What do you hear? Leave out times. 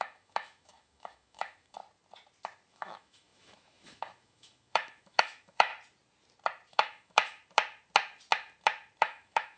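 Kitchen knife chopping garlic on a wooden cutting board.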